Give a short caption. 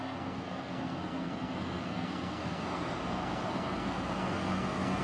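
A convoy of fire engines drives past: a VW Transporter, a Mercedes Unimog and two Mercedes Atego trucks.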